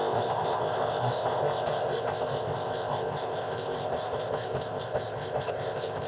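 Electric sewing machine stitching felt, running at a steady speed with a constant motor hum, then stopping about a second before the end.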